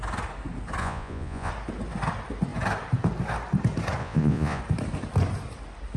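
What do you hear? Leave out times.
A five-year-old show-jumping gelding cantering on sand arena footing, its hoofbeats falling in an even rhythm.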